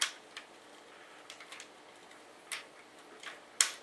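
Scattered small clicks and taps of hard parts being handled as a liquid CPU cooler's pump block, tubing and mounting bracket are worked into place inside a computer case, with the sharpest click near the end.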